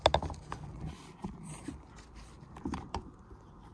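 Scattered light clicks and taps from hand tools and metal parts being handled, the loudest a quick cluster about a quarter second in, with a few more around the middle and about three seconds in.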